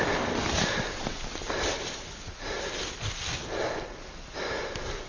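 Heavy, quick breathing, a run of rhythmic breaths in and out.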